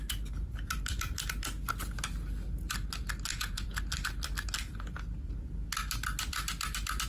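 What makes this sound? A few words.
seat switch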